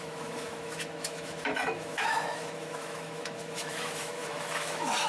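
Metal clinks and scraping from a ratchet wrench being worked on a suspension bolt under a truck, a few sharp clicks scattered through, over a steady hum.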